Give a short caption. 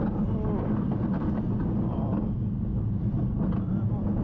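Vekoma Family Boomerang coaster train running down its drop and through the curves: a steady loud rumble of wheels on the steel track mixed with wind on the microphone.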